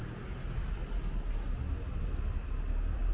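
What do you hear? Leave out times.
A motor vehicle passing close by on the street.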